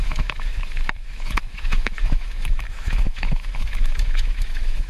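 Mountain bike rattling over a rough downhill trail: irregular sharp clicks and knocks from the bike and tyres on dirt and stones, over a steady rushing noise and heavy wind rumble on the microphone.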